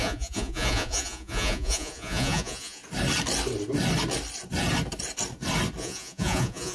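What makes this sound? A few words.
chainsaw file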